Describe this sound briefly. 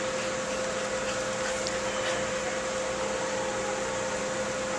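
Steady machine hum: a constant mid-pitched tone with a fainter lower tone over an even hiss.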